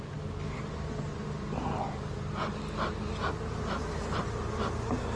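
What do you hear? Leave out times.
Honeybee colony buzzing steadily around an open hive.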